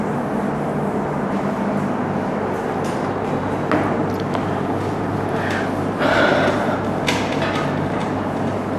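Cloth wiping a whiteboard, a few short rubbing swishes about five and a half to seven seconds in, over a steady low background hum. A single sharp click comes about three and a half seconds in.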